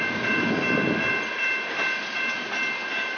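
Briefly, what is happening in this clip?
Loaded coal hopper cars of a freight train rolling past close by: a steady rumble and clatter of wheels on rail.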